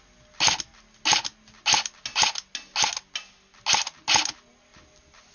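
M4-style airsoft rifle firing single shots in quick succession: about seven sharp cracks roughly half a second apart, stopping a little over four seconds in.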